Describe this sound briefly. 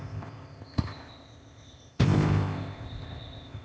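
Aerial firework shells bursting overhead: about five sharp booms.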